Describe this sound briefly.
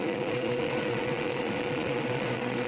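Rope-driven home lift running in its shaft: a steady electric hum with one constant tone over a soft hiss.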